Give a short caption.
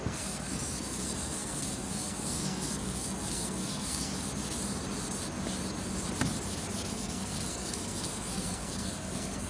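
Chalkboard eraser wiping a chalkboard.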